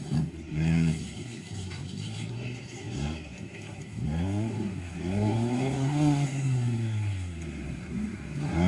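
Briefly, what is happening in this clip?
Off-road buggy's engine revving up and falling back again and again as it is driven hard over a dirt course.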